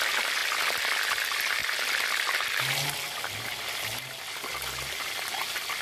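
A whole chicken deep-frying in hot oil in a large wok: a steady, dense sizzle and crackle of bubbling oil. It eases a little about halfway through.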